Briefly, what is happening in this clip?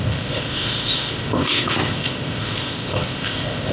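A knife sawing through the hard crust of a crusty homemade bread loaf.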